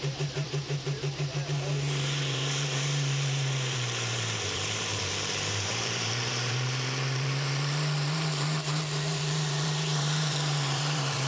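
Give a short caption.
Hot farm class pulling tractor's turbocharged diesel engine under full load down the track.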